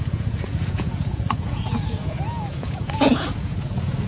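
A short, harsh animal call a little after three seconds in, the loudest sound, over a steady low outdoor rumble. A few faint squeaky calls come just before it.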